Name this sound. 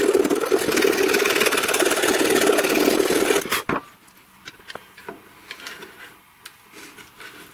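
power tool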